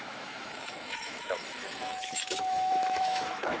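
Road traffic and jangling, rustling handling noise picked up by a police body camera, with a faint high whine in the first half. About halfway in, a steady mid-pitched tone sounds for over a second and stops as a man's voice begins near the end.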